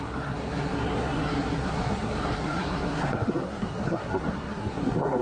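Steady low rumble of a ship's engines as the ferry berths, with a faint high whine over it and wind buffeting the microphone. A few short knocks come in the second half.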